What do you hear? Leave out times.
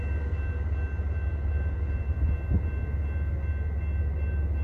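A red-and-silver commuter train rolling past with a low rumble and several steady whining tones.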